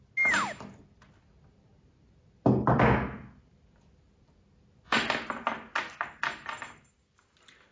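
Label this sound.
crimping tool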